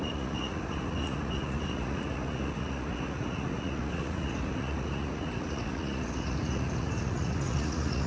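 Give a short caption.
Crickets chirping in a steady, fast pulse.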